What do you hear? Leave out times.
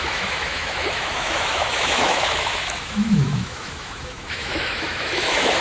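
Ocean surf washing in and out.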